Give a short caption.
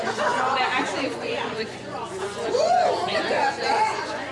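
Indistinct chatter of many people talking at once, echoing in a large hall.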